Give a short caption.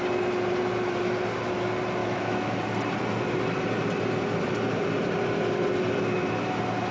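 A John Deere combine running steadily while harvesting wheat, heard from inside the cab: a constant engine and machinery drone with a steady whining tone.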